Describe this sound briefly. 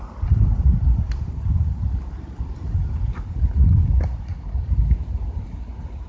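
Wind buffeting a mobile phone's microphone.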